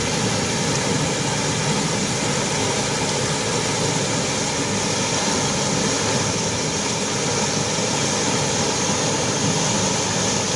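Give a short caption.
Steady rushing of turbulent river water, an even noise with no pauses.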